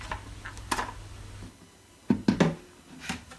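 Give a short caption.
Plastic parts of a washing machine's detergent drawer clicking and knocking against each other and a stainless steel sink.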